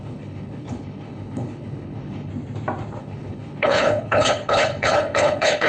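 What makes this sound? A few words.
kitchen knife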